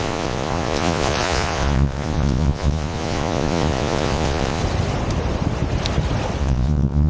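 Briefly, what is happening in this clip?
Small lake waves washing over a pebble shore, their hiss swelling and ebbing, with wind buffeting the microphone as a steady low rumble.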